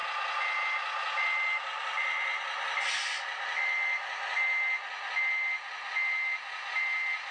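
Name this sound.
RC truck sound module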